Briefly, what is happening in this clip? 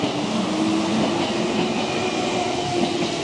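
Kintetsu electric trains moving through the station, with a steady rumble and wheels clattering on the rails.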